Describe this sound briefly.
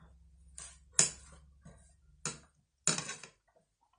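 Fingers mixing rice and dal on a plastic plate, with eating sounds: scattered sharp clicks and smacks, a few of them louder, over a low steady hum.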